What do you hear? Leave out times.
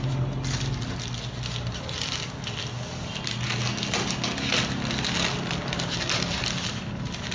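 Baking paper crinkling as it is handled and cut with scissors: a run of sharp snips, clicks and rustles, with a low steady hum underneath part of the time.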